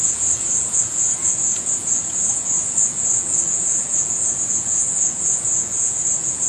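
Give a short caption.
Insects chirping in a continuous, high-pitched, fast-pulsing chorus.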